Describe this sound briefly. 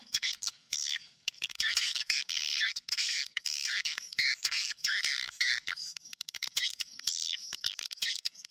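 Recorded swiftlet (walet) calls: a dense, unbroken chatter of rapid high chirps, twitters and clicks. It is a swiftlet lure call track ('suara panggil walet'), played to draw swiftlets into a nesting house.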